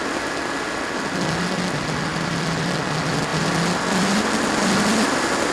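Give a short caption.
Electric motor and propeller of a Firstar 2000 V2 FPV glider running as a steady whine at climbing power, heard through the plane's on-board camera with wind rushing over the microphone.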